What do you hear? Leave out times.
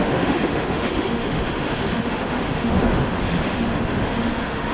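Freight train cars rolling past: a steady rumble of steel wheels on rail with clickety-clack over the rail joints.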